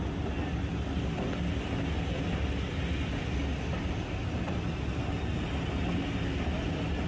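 Diesel train running steadily: a constant diesel engine drone under continuous wheel-on-rail noise, its loudness holding even.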